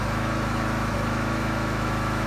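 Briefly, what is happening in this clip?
Huskee 35-ton log splitter's small gas engine running steadily while short ash blocks are split, with a few faint knocks and cracks of wood scattered through it.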